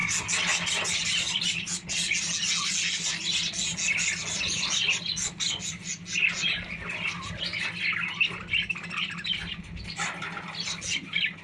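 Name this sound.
budgerigar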